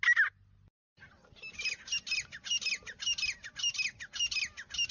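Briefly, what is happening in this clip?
Grey francolins calling. First comes a run of about nine sharp, evenly spaced notes.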